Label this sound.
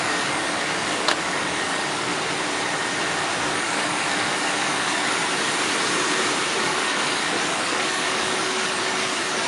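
printing press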